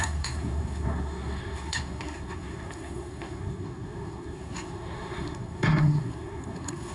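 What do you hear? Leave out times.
A metal spoon rapidly whipping a coffee crema mixture in a drinking glass, a fast run of clinks against the glass.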